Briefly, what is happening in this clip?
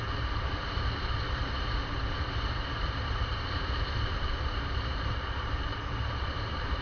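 Steady wind rumble and road noise from a vehicle moving along a paved road, picked up by an action camera riding on it, with a faint steady whine on top.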